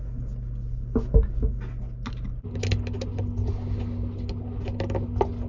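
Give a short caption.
Small scattered clicks and taps of a screwdriver and hand tools working on a small outboard carburetor's metal body as its screws are backed out.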